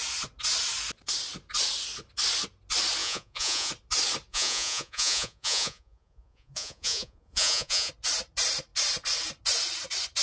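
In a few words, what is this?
spray gun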